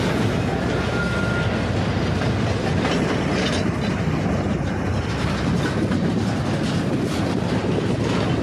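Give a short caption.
Freight train rolling past, its wheels clattering steadily over the rails, with faint high wheel squeal now and then.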